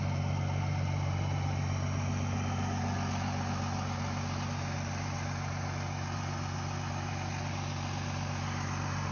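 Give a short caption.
A 1991 Dodge W250's intercooled Cummins 5.9-litre inline-six turbo diesel idling steadily through a 5-inch exhaust stack.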